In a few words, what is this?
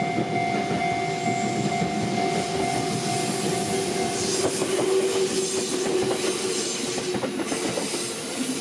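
level crossing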